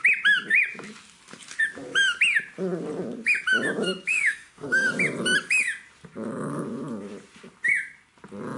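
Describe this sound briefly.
Jack Russell terrier puppy growling in short bursts while chewing a rubber squeaky toy, which gives many short high squeaks.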